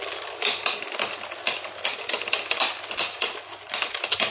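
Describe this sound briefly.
Two Beyblade Burst tops, Cho-Z Achilles and Geist Fafnir, spinning in a plastic stadium and clacking against each other and the stadium wall.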